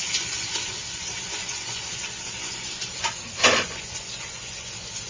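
Freshly added sliced onions sizzling in hot oil in a cooking pot, together with bay leaves and green chillies: a steady frying hiss with scattered small crackles and one louder click a little after halfway.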